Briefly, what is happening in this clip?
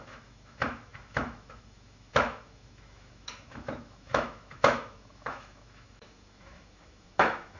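A large kitchen knife chopping nuts on a wooden cutting board.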